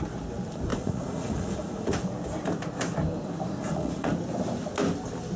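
Wooden bench panel being lifted and shifted by hand: a handful of sharp wooden knocks and clicks, the loudest about four and a half seconds in.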